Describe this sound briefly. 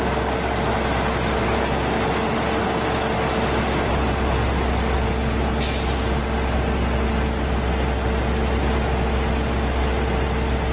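Heavy truck diesel, the Caterpillar 3306C inline-six of a 1995 GMC WG crane truck, running steadily with a constant tone over a broad hiss.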